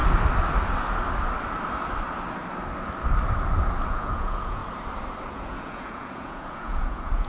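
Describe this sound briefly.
Road traffic passing on the adjacent road.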